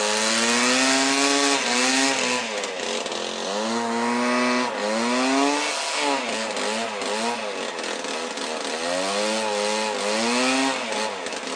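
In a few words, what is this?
engine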